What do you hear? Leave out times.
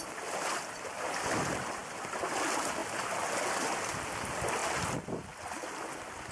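Floodwater flowing, with rain and wind buffeting the microphone; the noise swells and eases irregularly.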